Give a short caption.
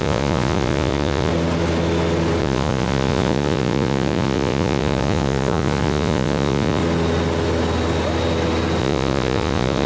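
Cessna 172's piston engine and propeller running steadily in cruise, heard from inside the cabin as a loud, even drone.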